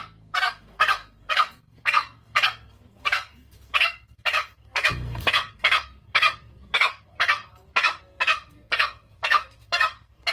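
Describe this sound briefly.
Green junglefowl lure call.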